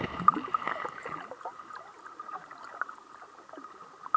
Shetland Islands, UK, Boddam, Dunrossness - Under the water, just off the rocky shoreline around Boddam, Dunrossness
This is the sound under the water near a field full of grazing sheep, in Shetland. The recording was made with one of Jez Riley French's hydrophones plugged into a FOSTEX FR-2LE. You can hear the activity of the tide, and some of the scraping noises as the same tide pushes the hydrophone against the rocks. I don't know if the nearby sheep are grown for wool or for meat, but their proximity to the sea was interesting to me, as on mainland Britain I have rarely seen sheep so near to the ocean.
1 August 2013